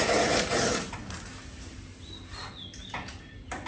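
Cordless drill-driver driving a screw into the steel door frame, loudest in the first second, with a faint high whine that shifts in pitch around the middle.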